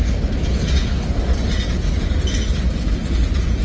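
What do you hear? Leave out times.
Freight cars of a mixed manifest train rolling past at a steady speed: a continuous low rumble of steel wheels on rail, with scattered metallic clicks and clanks from the cars.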